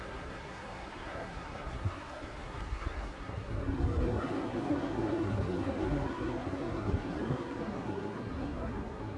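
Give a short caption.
Jet airliner engine noise in three parts. First a Boeing 737 MAX climbing away, its engine whine falling slowly in pitch.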